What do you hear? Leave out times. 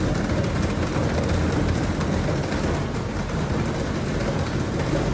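Small top-loading washing machine running with a loud, steady rumble.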